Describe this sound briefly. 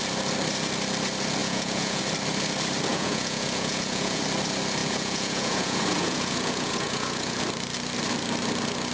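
Kemp shredder-chipper running steadily on its small engine while branches and brush are fed in and shredded.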